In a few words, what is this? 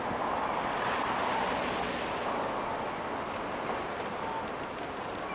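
traffic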